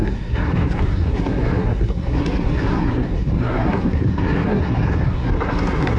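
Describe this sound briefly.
Mountain bike descending a dirt singletrack at speed: wind buffeting the camera microphone, tyres rolling over dirt, and the bike rattling over bumps.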